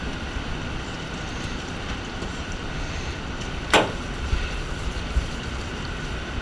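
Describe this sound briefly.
Steady hiss of a hand-held bath sprayer running as a small dog is rinsed in a grooming tub.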